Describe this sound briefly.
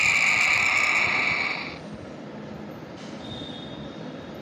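Recorded eagle call.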